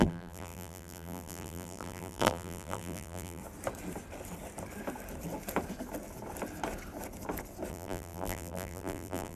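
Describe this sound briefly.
Hand screwdriver driving screws through a flip-down DVD monitor's mounting bracket into a minivan headliner: scattered small clicks, scrapes and light knocks.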